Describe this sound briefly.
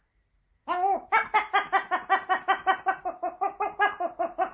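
Pomeranian howling for attention.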